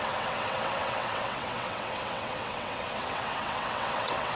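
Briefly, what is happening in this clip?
Inside a semi truck's cab under way: the engine running with steady tyre and road noise on a wet road.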